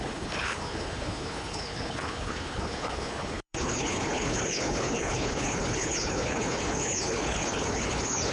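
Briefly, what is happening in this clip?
Outdoor field ambience with a steady hiss.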